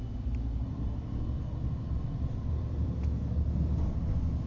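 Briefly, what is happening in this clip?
Modern electric tram heard from inside while riding: a steady low rumble of the running gear.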